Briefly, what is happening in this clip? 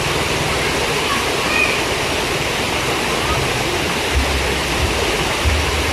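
Steady rush of flowing creek water.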